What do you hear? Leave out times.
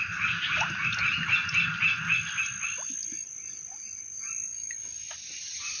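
Night swamp chorus.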